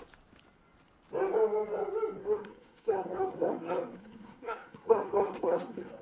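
A dog barking in four quick runs of barks, starting about a second in.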